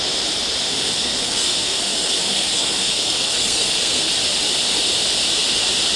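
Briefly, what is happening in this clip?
Creek water running over rock, under a loud, steady, high-pitched chorus of cicadas.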